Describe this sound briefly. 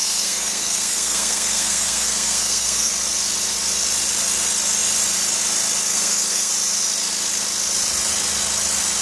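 DOFF steam cleaner jetting steam from a hand lance onto a stone window sill and brickwork: a steady loud hiss, over the even hum of the machine running.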